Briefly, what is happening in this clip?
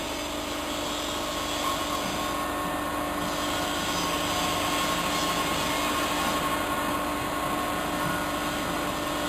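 An Evashred EV110E Panther shredder runs steadily while its force-feed hopper presses a foam rubber bale into the cutters. It makes a continuous mechanical hum with a few steady whining tones, and these shift briefly a few times.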